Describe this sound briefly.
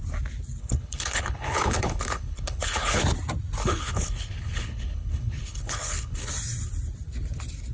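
Sheets of thick watercolour paper in a spiral-bound sketchbook being handled and turned over.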